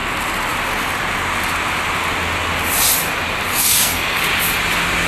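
Steady hum of city street traffic, with two short hisses about three and four seconds in.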